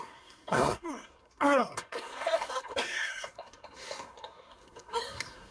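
A person coughing and clearing the throat, two hard coughs about a second apart, then quieter vocal sounds. The throat is burning from ghost pepper powder.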